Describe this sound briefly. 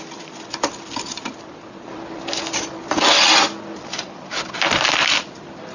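Irregular clicks and clatters of rusty metal slats and small wooden blocks being pulled apart by hand.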